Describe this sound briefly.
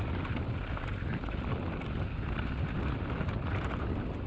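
Mountain bike riding a dirt and grass trail: wind buffeting the microphone over tyres rolling and crackling on dirt, with a few knocks.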